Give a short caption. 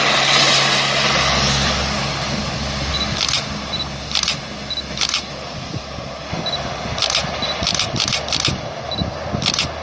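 A diesel multiple unit (KRD railcar set) passing.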